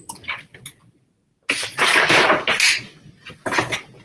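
Pages of a picture book being turned and handled: a few light taps, then a long rustle of paper about two seconds in and a shorter rustle near the end.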